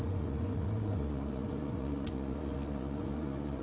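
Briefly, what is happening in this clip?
Car driving slowly, heard from inside the cabin: a steady low hum of engine and tyres, with a few faint clicks.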